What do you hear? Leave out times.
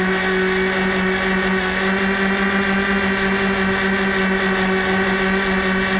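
Small electric motor and propeller of a Yellow Bee RC airplane heard from the onboard camera in flight: a loud, steady buzzing whine.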